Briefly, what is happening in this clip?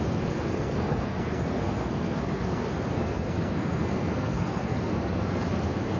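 Loud, steady rushing of water with no breaks, and no separate knife strokes heard over it.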